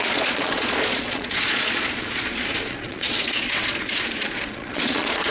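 Crackly rustling of tortilla chips on a parchment-lined tray as shredded sharp cheddar is scattered over them by hand. It comes and goes, louder in a few stretches and again near the end.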